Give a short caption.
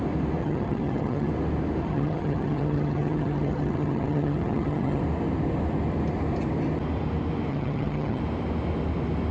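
Airbus A319 cabin noise in flight: a steady, loud drone of jet engines and rushing air.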